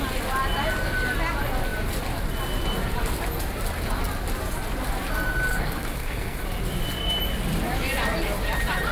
Taipei Main Station, Taiwan - Soundwalk
Taipei Main Station underground shopping street, from MRT station to underground shopping street, Sony PCM D50 + Soundman OKM II, Best with Headphone( SoundMap20130616- 1)
中正區 (Zhongzheng), 台北市 (Taipei City), 中華民國, 16 June 2013, ~16:00